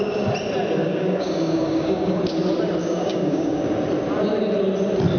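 Sports shoes squeaking on a hall floor, many short high squeaks scattered through, over the echoing chatter of players in a large hall.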